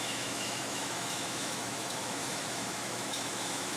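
Steady factory machinery noise, a dense even din with a faint low hum under it.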